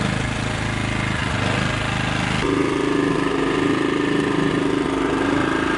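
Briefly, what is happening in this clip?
Small gasoline portable generator powering a zine-making cart, running steadily with a low engine hum.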